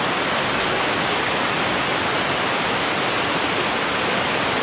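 River rapids rushing over boulders: a steady, even rush of water.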